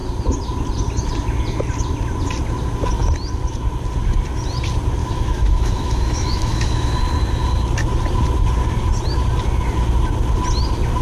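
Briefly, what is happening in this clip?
Morning outdoor ambience: many short, quick bird chirps over a steady high tone.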